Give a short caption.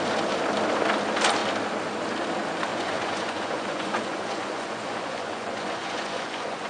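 Steady thunderstorm rain.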